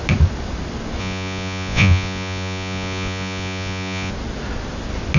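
Three sharp clicks, the second about two seconds after the first and the third about three seconds later: the first-generation Nest Learning Thermostat being pressed in to select on-screen options.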